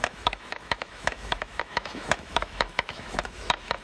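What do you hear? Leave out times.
Hockey stick blade tapping a puck back and forth on ice while stickhandling.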